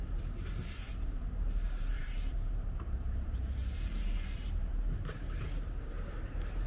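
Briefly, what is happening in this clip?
Outdoor city street ambience.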